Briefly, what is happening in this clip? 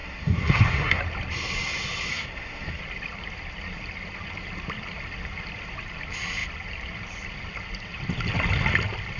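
Water gurgling.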